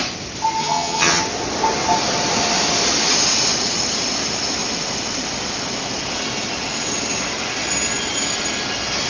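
SP1900 electric train's passenger doors opening: a two-note door chime sounds twice, with a sharp clunk about a second in as the doors release and slide open, then steady background noise.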